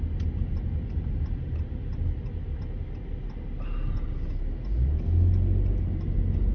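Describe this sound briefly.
Car interior road noise.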